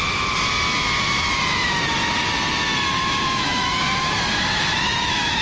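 FPV quadcopter's motors and propellers whining, heard from the onboard camera over a steady rush of air noise. The pitch wavers and sags slowly as the throttle eases.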